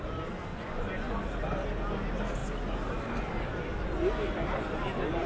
Brüsseler Platz, Köln, Deutschland - midnight ambience
World Listening Day: midnight ambience at Brüsseler Platz, Cologne. Many people are hanging out here in warm summer nights, which provokes quite some conflicts with neighbours.
(live broadcast on radio aporee, captured with an ifon, tascam ixj2, primo em172)